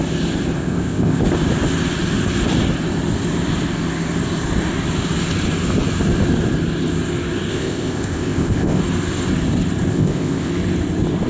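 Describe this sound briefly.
World WD102 Plus rice combine harvester's diesel engine running steadily, with wind buffeting the microphone.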